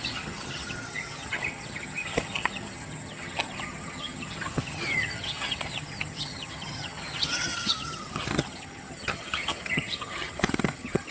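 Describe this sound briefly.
Farm animals calling off and on.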